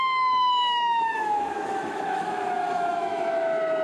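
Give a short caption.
Fire engine's eQ2B siren wailing.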